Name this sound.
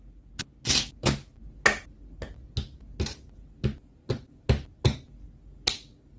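plastic model kit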